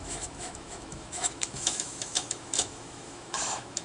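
Felt-tip marker writing on paper: faint, short scratching strokes, with a slightly longer rub near the end.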